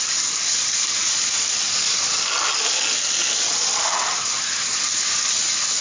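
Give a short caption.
A garden hose spray nozzle jets water onto the fins of a York air conditioner condenser coil, rinsing debris off the coil. The steady hiss of the spray runs unbroken.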